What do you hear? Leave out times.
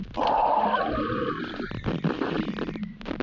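Muffled underwater sound of swimmers in a pool: rapid crackling clicks and bubbling.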